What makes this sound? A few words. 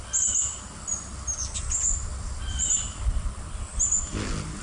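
bird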